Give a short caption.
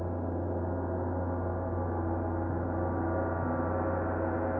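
Paiste bronze gongs ringing together in a dense, sustained wash of many overlapping tones over a deep hum, kept going by a soft mallet played continuously on the gongs.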